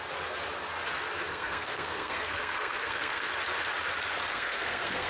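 Motorised brick-built model train, a modified Bluebrixx ET 420 multiple unit, rolling along plastic track with a steady rolling noise and faint ticks. It grows louder to a peak about four and a half seconds in as it passes close by.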